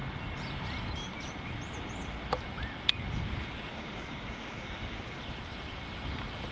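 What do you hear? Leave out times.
Outdoor ambience: a steady low rumble with many short, scattered bird chirps.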